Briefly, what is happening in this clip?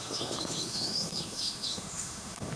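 Small songbirds twittering, a dense run of short high chirps.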